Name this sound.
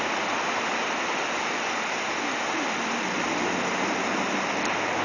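ocean surf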